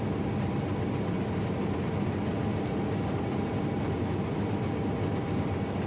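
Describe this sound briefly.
Steady machinery noise: a dense, even rumble with a few faint constant tones.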